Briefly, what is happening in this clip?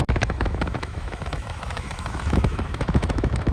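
Heavy wind buffeting the microphone, with dense crackling and popping throughout and two brief dips in level.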